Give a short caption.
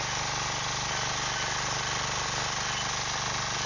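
Rotakt walk-behind rotary tiller's petrol engine running steadily under load as its tines churn the soil.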